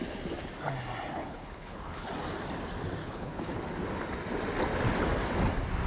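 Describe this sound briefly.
Sea waves washing against rocks, with wind blowing on the microphone.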